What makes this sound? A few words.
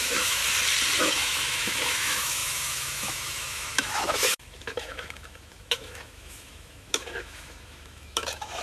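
frying food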